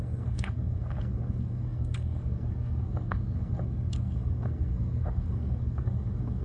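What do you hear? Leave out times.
A person chewing sour gummy bears: irregular soft, wet mouth clicks scattered throughout, over a steady low hum.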